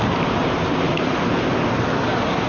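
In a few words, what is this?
river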